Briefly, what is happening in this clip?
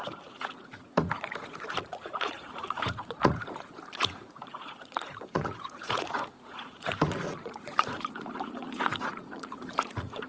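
Kayak paddle strokes dipping and pulling through calm lake water, with splashing and dripping and occasional sharp knocks.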